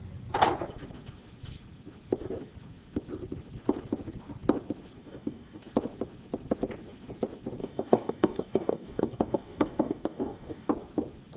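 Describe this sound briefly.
Pen tip tapping and scraping on an interactive whiteboard while a line of words and an equation are handwritten: a quick, irregular run of small clicks and knocks.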